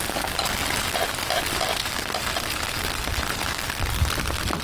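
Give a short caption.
Egg and glass-noodle patties sizzling on a hot flat-top griddle, a steady crackling hiss, with small clicks and scrapes of a slotted metal spatula against the griddle and plate.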